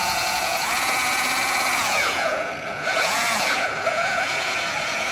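Evolve GT electric skateboard's belt-driven brushless motors whining at full throttle while held back against a shoe, loaded toward stall and drawing about 40 amps, with rubber scrubbing against the shoe. The whine sags in pitch and recovers a little past one and a half seconds in.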